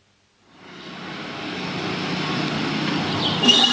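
Street sound with road traffic fading in and building steadily. Near the end a few short high thin tones join in.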